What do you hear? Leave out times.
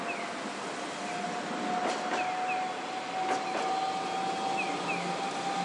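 Iyotetsu 5000-series tram running past on street track. Its electric drive gives a steady whine that rises in pitch at times, over the rumble of wheels on rail.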